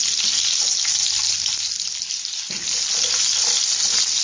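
Vegetable and olive oil sizzling and crackling in a frying pan around garlic cloves and a slice of onion, which are browning to flavour the oil. The sizzle dips briefly about two seconds in.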